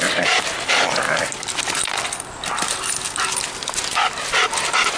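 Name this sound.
dog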